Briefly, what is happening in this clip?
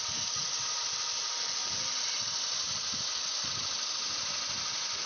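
Wood lathe running steadily with a long wooden table-leg blank spinning as it is worked, a continuous hiss over a faint steady whine.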